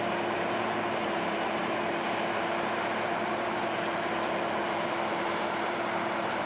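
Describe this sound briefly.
Heavy tractor engine running steadily under load as it pulls a MeriPeat RT-600 TT peat-land leveller through peat, a steady hum over mechanical rumble.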